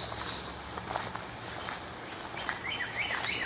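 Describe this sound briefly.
Steady high-pitched insect chorus of crickets, with birds calling over it.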